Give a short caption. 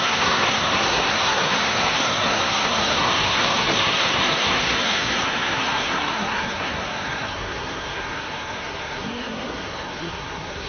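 Small garden waterfall pouring over rocks into a koi pond: a steady rush of falling water.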